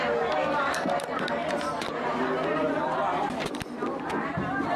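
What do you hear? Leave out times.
People talking, with several voices and a few sharp clicks.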